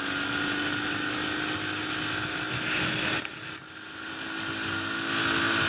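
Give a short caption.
Dirt bike engine running under way, its pitch rising and falling as the rider works the throttle and shifts gears.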